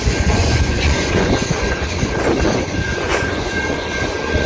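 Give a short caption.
Freight cars of a slow-moving mixed freight train rolling past a level crossing.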